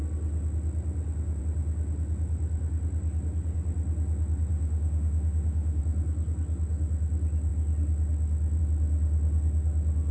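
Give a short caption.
Insects buzzing, high and steady, over a low rumble.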